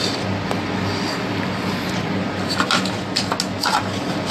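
A handful of short, sharp clicks and taps from handling the opened plastic speaker casing and its wiring, scattered through the second half, over a low steady hum.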